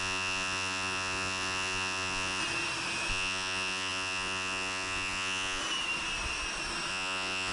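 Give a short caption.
Zephyr Mini Cine V5 cinewhoop drone's motors and ducted propellers whining steadily in flight, the pitch wavering up and down with throttle changes.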